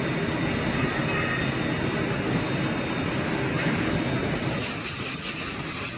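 Steady machine-shop noise: machinery running with a continuous hiss.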